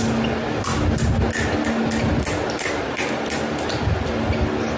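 Crisp fried pani puri shell crackling as thumbs press a hole into its top: a quick run of sharp, brittle clicks starting about a second in and thinning out after about three seconds, over a steady low hum.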